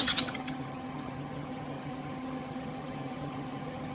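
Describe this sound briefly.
A steady hum with a few sharp metallic clinks and clanks as steel parts and clamps are set on a steel welding table.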